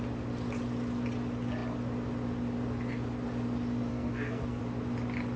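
A steady low hum runs throughout, with faint wet little clicks scattered over it, about one a second: a Persian cat licking its lips and fur.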